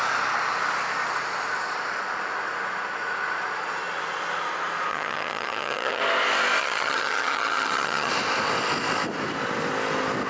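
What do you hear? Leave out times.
Jet airliner engines passing close by.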